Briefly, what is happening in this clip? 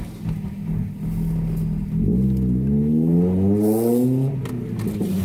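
Ford Focus ST170's 2.0-litre four-cylinder engine with a decat and RS Mongoose exhaust, heard from inside the cabin.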